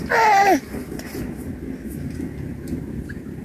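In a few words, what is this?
baby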